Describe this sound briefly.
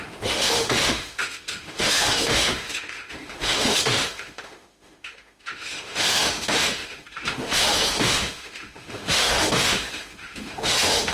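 Weaving at an 8-harness floor loom.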